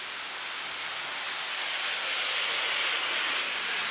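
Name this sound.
rain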